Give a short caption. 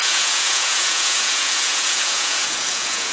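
Raw bacon strips sizzling steadily on a hot Camp Chef FTG600 flat-top griddle.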